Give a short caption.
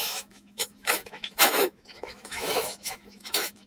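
Close-miked wet eating sounds: long, sauce-coated tteokbokki rice cakes being slurped in and chewed, with many sticky mouth clicks. Several longer slurps come in between.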